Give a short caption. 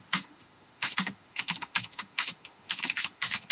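Typing on a computer keyboard.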